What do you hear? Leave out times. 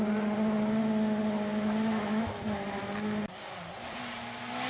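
Rally car engines revving hard on a gravel stage, the pitch climbing, dropping and climbing again with each gear change and lift as the cars power through a corner one after another.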